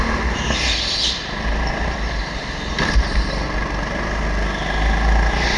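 Indoor rental go-kart running, heard from a camera mounted on the kart: a steady drone over a deep rumble, with brief hissing swells and one sharp knock about two and a half seconds in.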